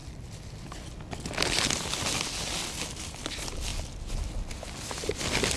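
Plastic carrier bags crinkling and rustling as hands dig into them and press groundbait onto a spring feeder. It swells about a second in and is loudest in a short burst near the end.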